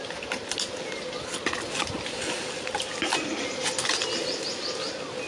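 Scattered light clicks and cracks of bark and twigs under the hands and bare feet of a man climbing down through tree branches. A few faint bird chirps come about four seconds in.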